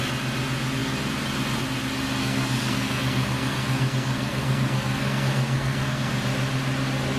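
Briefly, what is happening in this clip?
Engine of a Gravely zero-turn riding mower running steadily at working speed while mowing grass.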